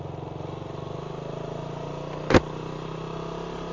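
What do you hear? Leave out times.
KTM Duke 200's single-cylinder four-stroke engine running steadily at low speed in first gear, heard from the rider's seat.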